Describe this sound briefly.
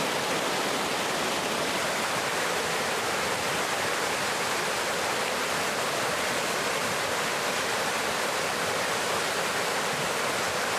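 Rushing water of a small mountain trout brook running high after heavy rain: a steady, loud rush of fast riffles and a small cascade spilling over a logjam.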